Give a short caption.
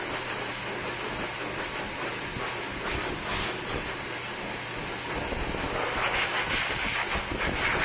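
Pet grooming dryer blowing air through its hose onto a wet cat's fur: a steady rushing hiss over a low motor hum.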